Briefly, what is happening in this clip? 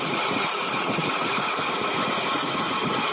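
Bandsaw running and cutting through thick timber along a curved line.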